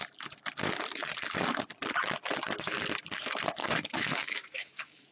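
Foil wrapper of a Bowman baseball card pack crinkling and tearing as it is pulled open by hand, a dense crackle that dies away about four and a half seconds in.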